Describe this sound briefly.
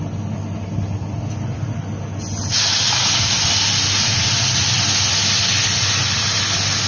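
Compressed air hissing from an air hose at a motorcycle's rear tyre.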